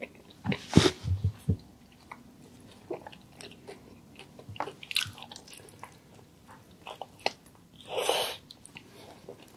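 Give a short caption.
Close-miked chewing of a chicken and mushroom sandwich in a grilled sub roll: scattered sharp wet mouth clicks and a few longer crackly bites.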